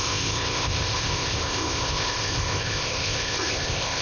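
Onion, herb and ginger-garlic masala with curd sizzling in a nonstick pot as it is stirred with a wooden spatula, over a steady low rumble.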